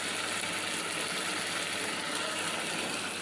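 Pangas fish curry with bean seeds sizzling and simmering steadily in a wok.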